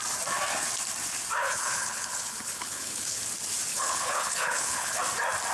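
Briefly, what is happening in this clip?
A Kelpie cross working dog barking while herding goats, in repeated runs of quick barks with short pauses between them.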